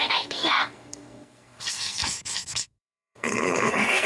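A person whispering in two short breathy stretches, the second about two seconds in. A brief dead-silent gap follows before voices return.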